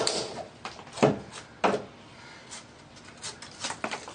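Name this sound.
wood chiselling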